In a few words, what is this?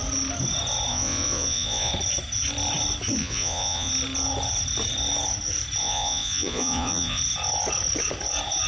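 frog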